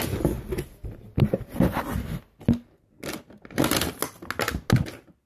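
Handling noise from a phone being held and moved about: fingers rubbing and brushing over the microphone, with a few sharp knocks, broken by short drops to silence.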